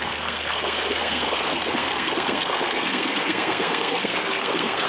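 Fast-flowing shallow river water rushing and splashing steadily, as a muddy toy car is swished through the current by hand.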